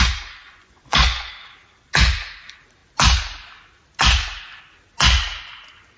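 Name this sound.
hammering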